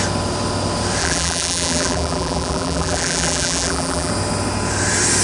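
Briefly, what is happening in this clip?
Nankai 50000 series Rapi:t electric train running slowly through the station.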